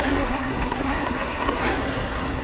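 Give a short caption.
Bike tyres rolling and crunching over a rough gravel dirt road, with irregular rattles and knocks from the bike jolting over bumps and a low rumble of wind on the microphone.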